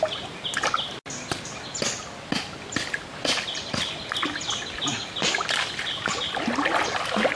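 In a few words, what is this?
water splashing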